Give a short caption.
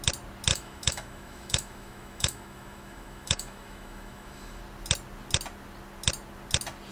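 Computer mouse button clicking: sharp single clicks at an irregular pace, often two in quick succession, over a faint steady hum.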